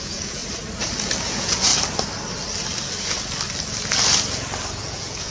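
Wind rumbling on the microphone, under a steady high hiss, with a few brief rustles of leaves and twigs about two and four seconds in.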